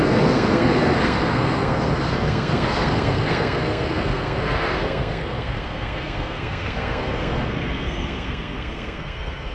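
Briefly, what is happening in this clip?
Turbofan engines of a Boeing 767 freighter.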